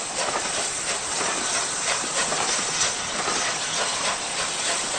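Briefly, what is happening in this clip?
Steam locomotive 34027 Taw Valley, a rebuilt Bulleid West Country class Pacific, moving slowly with a steady hiss of escaping steam and no distinct exhaust beats.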